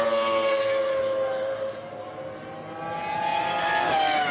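Arrows Supertec 3.0-litre V10 Formula One engine at high revs, heard trackside. Its high-pitched note drops just at the start, holds, climbs steadily from about one and a half seconds in, then falls again about three and a half seconds in.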